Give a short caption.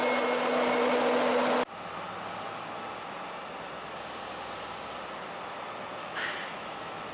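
Passenger train running into the station.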